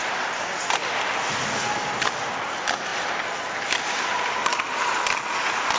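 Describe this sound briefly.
Hockey skates scraping on the ice.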